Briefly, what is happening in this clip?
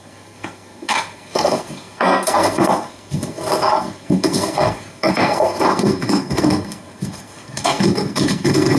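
Granite pestle knocking and grinding in a granite mortar, crushing dry cinchona bark.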